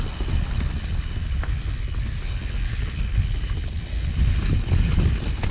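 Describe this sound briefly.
Mountain bike being ridden down dirt singletrack: wind buffeting the microphone and tyres rolling on the trail, with scattered knocks and rattles from the bike.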